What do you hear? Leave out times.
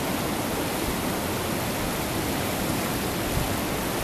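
Steady rushing of fast-flowing floodwater, a swollen lake running high and breaking into white water.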